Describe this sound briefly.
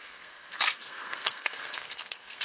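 Handling noises on the ice.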